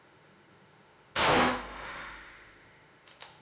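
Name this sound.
rifle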